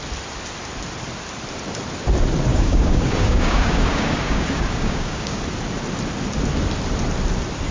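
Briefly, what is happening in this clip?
Steady rain with rolling thunder.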